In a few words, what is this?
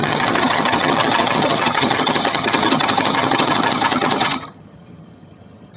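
sewing machine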